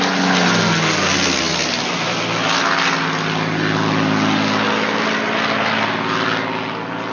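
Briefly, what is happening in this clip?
Spitfire's V12 piston engine flying past overhead during a display.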